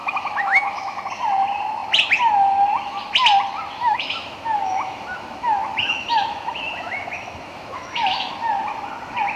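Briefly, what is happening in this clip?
Several small birds chirping and calling in a forest ambience.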